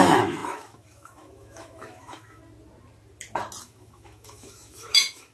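Close-up eating sounds: a loud burst of mouth noise at the start, then quiet chewing, with sharp clinks of a metal spoon on a ceramic plate about three and a half and five seconds in.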